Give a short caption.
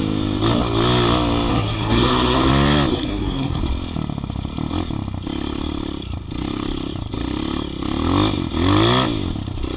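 Dirt bike's engine running under load on a trail ride, its pitch rising and falling with the throttle and gear changes.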